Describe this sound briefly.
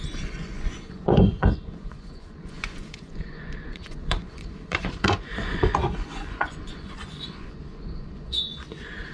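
Chainsaw cylinder and crankcase halves being handled and set down on a workbench: scattered hard clinks and knocks.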